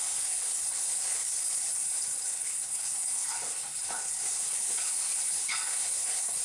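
Whole marinated chicken sizzling as it browns in ghee in a steel pan, a steady high frying hiss, with a wooden spatula and metal tongs scraping as it is turned. There is a sharp click about five and a half seconds in.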